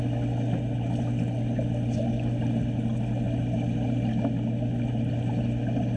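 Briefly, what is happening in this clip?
Underwater wet stick-welding arc crackling over a steady low hum.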